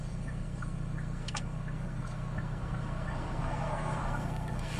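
Indicator flasher ticking inside a stopped car, about two to three clicks a second in an alternating tick-tock, over a steady low hum from the car.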